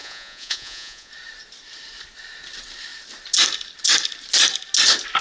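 Paintball marker firing a quick string of about six sharp pops in the last two seconds.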